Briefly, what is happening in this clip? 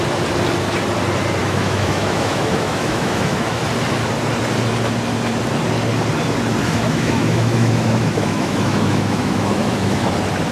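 Powerboat engines droning as boats run at speed through choppy water, over a steady wash of waves and wake spray.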